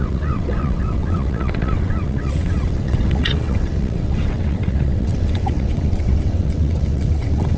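A gull calling in a quick series of short, repeated calls, about four a second, which die away about two and a half seconds in. Under it runs a steady low rumble.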